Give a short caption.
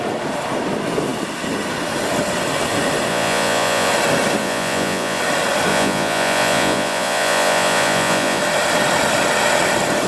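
Land Rover Series pickup's engine running at a steady speed to drive its front-mounted capstan winch, which is hauling in a beach-seine net rope.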